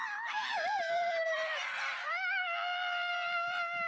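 A child's loud, high-pitched scream held for about four seconds without a break, wavering in pitch at first, then steady, and falling off at the end.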